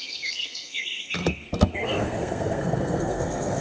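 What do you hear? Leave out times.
Birds chirping.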